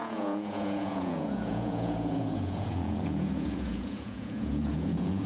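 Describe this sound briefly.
Car engine of a BMW E36 3 Series sedan revving up and down over and over as it is driven hard through tight turns.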